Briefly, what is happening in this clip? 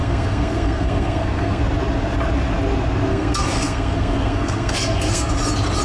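A metal utensil clinking and scraping against a frying pan as honey-coated fried fish pieces are scraped out onto a serving plate.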